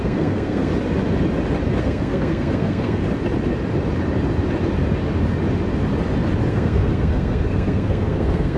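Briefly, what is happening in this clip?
A mixed freight train of boxcars and covered hoppers rolling past at close range: a loud, steady rumble and rattle of steel wheels on rail.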